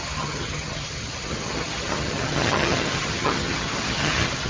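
Cement sacks being handled on a wooden cart: rustling and scraping of the sacks over a steady hiss, with a sharp knock at the start and another short knock about three and a half seconds in.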